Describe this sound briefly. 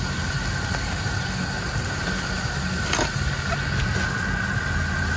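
Outdoor shower spraying steadily over a low fluttering rumble, with a couple of faint clicks.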